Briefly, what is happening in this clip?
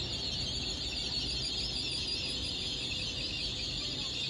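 LNER Azuma train's brakes squealing as it slows into the platform, over a low rumble from the train.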